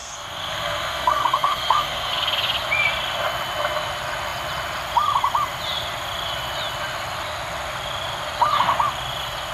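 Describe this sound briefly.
Wild nature ambience in three sections. First a steady high insect drone with many short bird chirps.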